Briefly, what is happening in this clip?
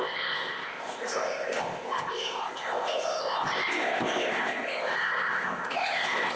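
Basketball game on a hardwood gym floor: the ball bouncing, sneakers squeaking in short curving squeals, and indistinct voices calling out, all echoing in the large gym.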